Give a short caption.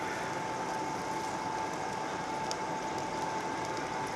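Pork belly sizzling and crackling steadily on a hot tabletop Korean barbecue grill, a dense continuous spatter of fine pops, with a steady high hum running underneath.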